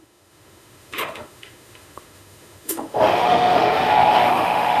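A few light clicks and knocks, then about three seconds in a mini metal lathe is switched on and its spindle runs at a steady hum with a constant whine.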